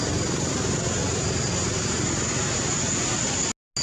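Steady outdoor background noise: a continuous low rumble with a thin, high, steady whine over it. It cuts out completely for a moment near the end.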